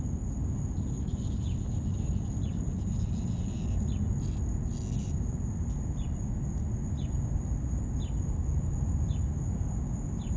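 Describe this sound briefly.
Insects singing outdoors: a steady high-pitched trill throughout.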